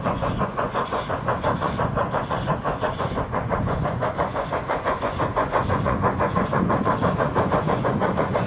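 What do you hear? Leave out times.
Small steam tank locomotive HC 5 working hard under load, its exhaust chuffing in quick, even beats as it hauls a train.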